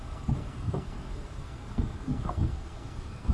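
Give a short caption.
Irregular knocks and bumps on a small boat as bait and tackle are handled on deck, over a low background hiss.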